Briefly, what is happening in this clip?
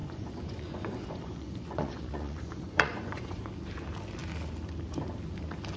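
Chicken curry simmering in an aluminium pot on a gas stove while a plastic ladle stirs it. A steady low rumble runs under scattered soft clicks and scrapes of the ladle on the pot.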